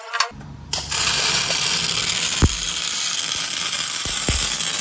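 Electric arc welding on steel, starting about a second in: a steady hiss with a few sharp pops.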